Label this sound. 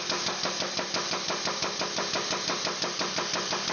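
hydraulic press jack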